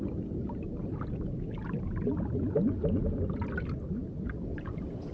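A low, muffled underwater rumble with faint gurgles and scattered soft clicks.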